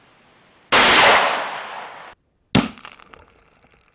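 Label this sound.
rifle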